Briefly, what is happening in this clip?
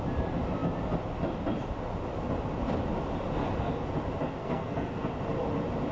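Tobu 8000-series electric train running along the track, heard from inside the front cab: a steady noise of wheels on rails and running gear, holding an even level throughout.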